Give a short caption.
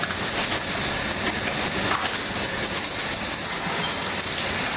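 Steady loud running noise of factory machinery, including a flatbed screen printing machine at work: a continuous hiss over a rumble, with a few faint clicks.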